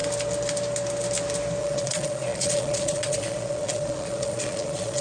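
Metal lock pick working the pins inside an Ace 50mm padlock's keyway under a tension wrench, making irregular light clicks and scrapes. A steady hum runs underneath.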